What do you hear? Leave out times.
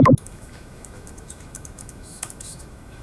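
Computer keyboard typing: light, scattered key clicks as a number is entered.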